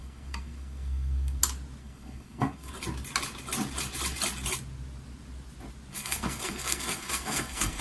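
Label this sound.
sewing machine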